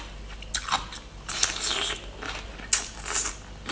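Close-up crunching bites and chewing of bamboo shoot, with a few sharp crisp snaps among crackly chewing sounds.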